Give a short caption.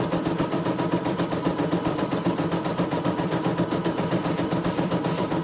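CNY E900 computerized embroidery machine stitching at speed: a rapid, even needle clatter over a steady motor hum, with the hoop carriage stepping the fabric as the design is sewn.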